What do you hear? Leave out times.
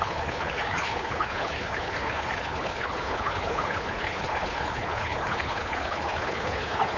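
Steady soft rush of a shallow creek flowing over stones, with a few faint ticks here and there.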